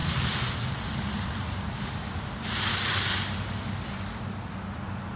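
Wind rumbling on the microphone outdoors, with a short rustling hiss about two and a half seconds in and a fainter one near the start.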